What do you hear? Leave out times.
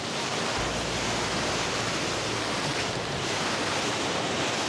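Steady rushing of a mountain river rapid, water pouring over rocks.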